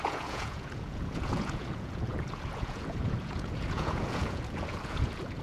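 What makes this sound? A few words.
wind and waves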